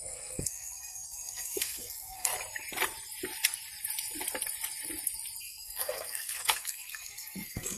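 Water splashing and dribbling onto a motorcycle as it is washed by hand from a mug, in faint scattered short splashes.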